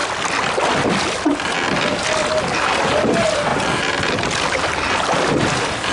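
Wooden rowing skiff under way: oars splash and knock in their rowlocks, a stroke about every second, over a steady rush of water and wind noise.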